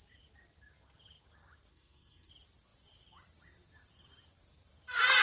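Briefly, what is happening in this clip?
Steady high-pitched chorus of insects with faint short chirps repeating.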